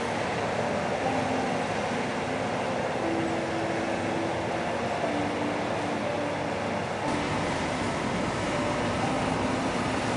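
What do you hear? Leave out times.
New Holland CR9090 combine harvester running while cutting oats: a steady diesel engine and threshing drone with faint held tones.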